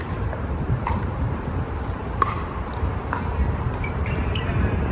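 Outdoor street ambience under an elevated highway: a steady low rumble of traffic and wind, with a few sharp knocks that ring briefly and some short high chirps near the end.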